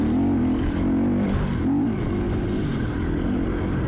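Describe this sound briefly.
Loud, steady rumble of a mountain bike being ridden, heard through the rider's camera.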